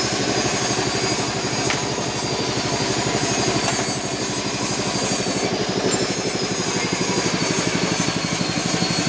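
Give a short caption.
Horizontal single-cylinder diesel engine running steadily, driving an areca-nut splitting machine through its chain drive, with a thin high whine that wavers in pitch and a few brief clicks.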